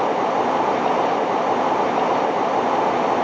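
Steady rushing noise on the flight deck of a Boeing 747-400ERF freighter in flight, mostly airflow over the cockpit with the engines behind it.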